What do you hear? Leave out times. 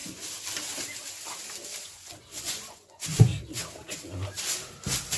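Dry straw rustling and crackling as it is scattered and spread by hand over a floor.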